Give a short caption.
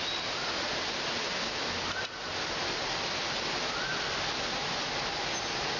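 Heavy rain pouring steadily on trees and foliage, a dense, even hiss.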